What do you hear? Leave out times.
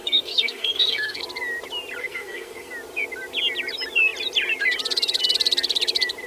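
Greater prairie chicken lek: a steady low booming hum from displaying males under a dense scatter of short, high bird chirps and cackles.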